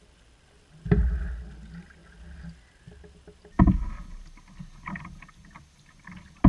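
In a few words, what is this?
canoe paddle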